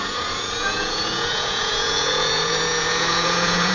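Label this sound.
electric motor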